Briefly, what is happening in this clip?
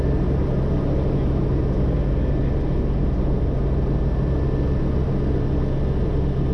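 Agusta AW119 helicopter running steadily with its main rotor at near full speed (97% rotor rpm). The single turboshaft engine's whine and the four-blade rotor's low beat are heard from inside the cockpit with the doors open.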